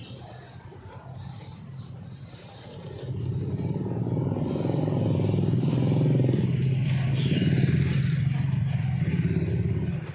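A motor vehicle going by: a low engine rumble swells about three seconds in, holds for several seconds, and fades away near the end.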